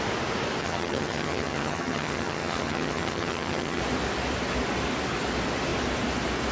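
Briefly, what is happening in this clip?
Underground stream rushing and cascading over rocks inside a limestone cave, a steady rush of water.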